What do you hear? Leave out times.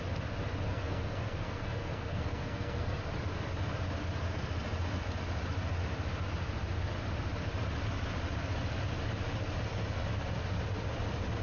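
Honda PCX125 scooter's single-cylinder four-stroke engine idling steadily.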